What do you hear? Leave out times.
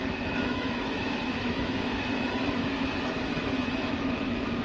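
Sintron Kossel Mini delta 3D printer's motors running.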